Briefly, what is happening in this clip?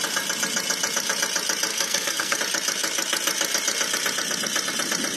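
Shakti mini tractor's engine running steadily under load with a fast, even firing beat as it pulls a groundnut digger through the soil.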